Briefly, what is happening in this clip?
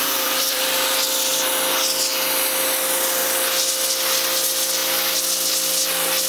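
Giraffe Tools Grandfall electric pressure washer running with the 0-degree nozzle: the pump motor hums steadily under the loud hiss of a pencil-thin water jet blasting concrete.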